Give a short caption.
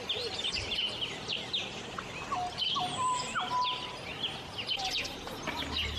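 Wild birds calling and chirping together, many short high chirps overlapping.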